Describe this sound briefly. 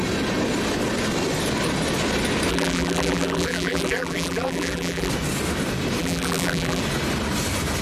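Freight cars of a mixed freight train rolling past close by as it climbs a grade, its power all at the head end: a steady, loud rumble of steel wheels on rail.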